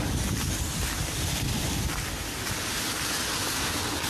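Wind buffeting the phone's microphone in a steady, rumbling rush, with street traffic noise mixed in.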